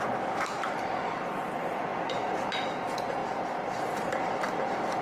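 Kitchen scissors cutting through a thick pan-fried flatbread pancake on a plate, with a few sharp clicks and clinks from the blades and plate, over a steady hum.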